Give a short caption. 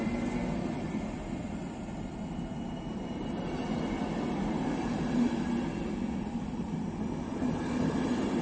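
Passenger train pulling out behind a Siemens electric locomotive.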